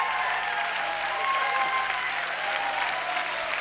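Studio audience applauding, a steady spread of handclaps that eases off slightly toward the end.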